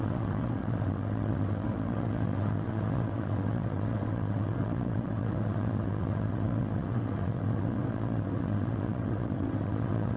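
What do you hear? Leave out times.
Car cruising at expressway speed, heard from inside the cabin: steady tyre and road noise with a constant low drone.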